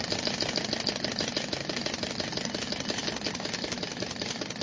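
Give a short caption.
Small model Stirling hot-air engine turning a helicopter rotor, running on the heat of a small alcohol burner.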